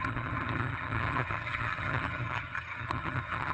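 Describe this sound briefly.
Surf water rushing and splashing around a camera mounted at water level on a surfboard's nose, a steady wash of whitewater with a low rumble beneath.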